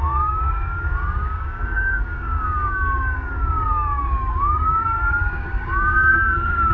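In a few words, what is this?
siren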